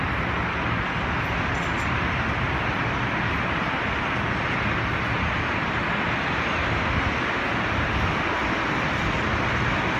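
Steady hum of distant city road traffic, even and unbroken, with a low rumble beneath.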